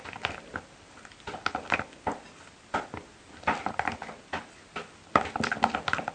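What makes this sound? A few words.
spatula stirring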